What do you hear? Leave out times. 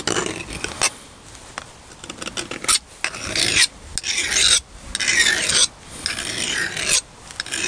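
A hand-forged steel hook knife being sharpened by hand with a file and hone.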